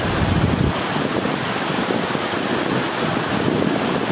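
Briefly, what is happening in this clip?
Steady rushing of a rocky forest stream, an even hiss of flowing water.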